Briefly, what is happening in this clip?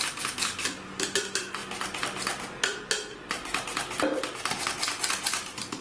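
Hand-held metal cup flour sifter being worked over a bowl, its handle mechanism making a rapid, even clicking rasp as flour passes through the mesh.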